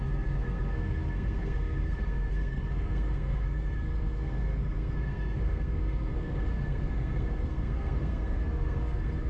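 Airbus A320 jet engines heard from inside the cabin as the plane rolls along the runway: a loud, steady rumble with several high whining tones held level.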